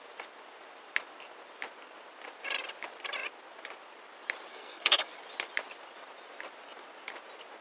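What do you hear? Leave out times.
Metal spoons clicking and scraping against each other and against metal muffin trays as cake batter is spooned into paper cupcake cases: irregular sharp clinks with short bursts of scraping now and then.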